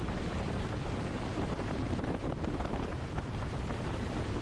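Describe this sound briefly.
Wind buffeting the microphone of a moving car, over steady road rumble: a dense, unbroken low rumble with no separate events.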